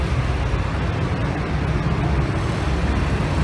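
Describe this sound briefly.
Street traffic heard from above: a steady rumble of cars and a scooter driving past.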